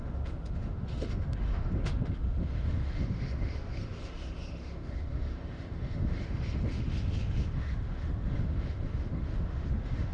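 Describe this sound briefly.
An engine running steadily, a low even drone with a constant hum.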